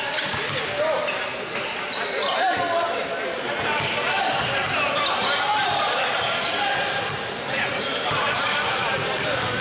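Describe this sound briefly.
Indoor basketball game: a basketball bouncing on the hardwood court amid indistinct shouting and talking from players and spectators, echoing in a large gym.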